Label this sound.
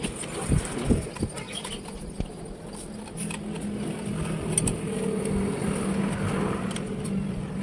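hand tools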